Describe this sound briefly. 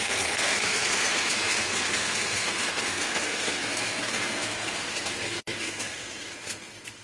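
OO gauge model trains running on the layout, the wheels rattling and clicking over the track. The sound grows louder as a rake of wagons passes close.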